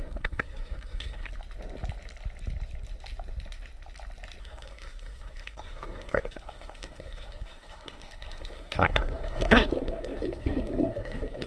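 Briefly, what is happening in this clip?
Muffled water noise from a camera held underwater.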